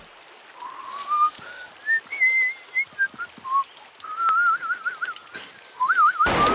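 Someone whistling a wandering tune in a single clear tone, with quick warbling trills in the middle and again near the end. A short, loud burst of noise cuts in just before the end.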